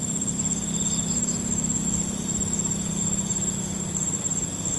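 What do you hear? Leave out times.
Insects trilling steadily in one continuous high-pitched tone, with a faint low hum underneath.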